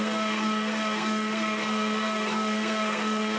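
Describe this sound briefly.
Kress router spindle on a home-built CNC mill driving a 3-flute 8 mm carbide end mill through aluminium in a side-milling cut: a steady, even whine with a strong low hum and cutting noise over it.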